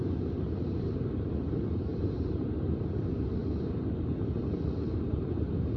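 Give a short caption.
Steady low roar of a propane metal-melting furnace burner running.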